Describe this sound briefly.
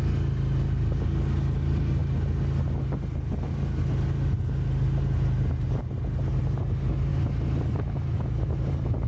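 Polaris Ranger 570 UTV's single-cylinder engine running steadily as it drives through snow.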